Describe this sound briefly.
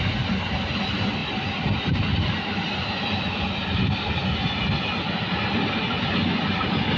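Loaded double-deck car-carrier freight wagons rolling past on the track, a steady rumble and rattle of wheels and wagon bodies.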